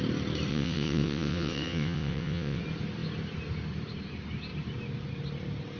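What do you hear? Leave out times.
Steady town road traffic, mostly motorcycle engines with cars, passing continuously.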